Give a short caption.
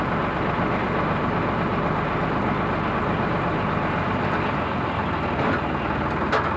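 Ford 3600 tractor engine running steadily, heard up close.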